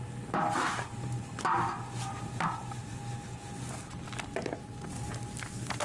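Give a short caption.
Irregular knocks and taps as rotis are turned and pressed on a large tawa griddle over a wood fire, about a dozen sharp strikes spread unevenly, over a faint steady hum.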